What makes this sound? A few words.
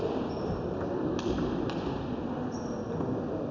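table tennis ball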